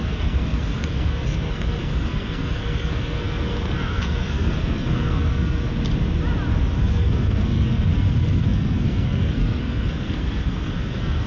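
Wind rumbling on a GoPro's microphone, with a few faint, short chirps now and then.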